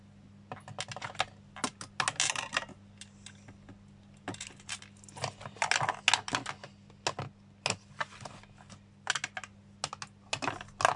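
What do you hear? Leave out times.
Irregular small clicks, taps and rustles of small craft pieces being handled and set down on a work mat, some in quick clusters, over a steady low hum.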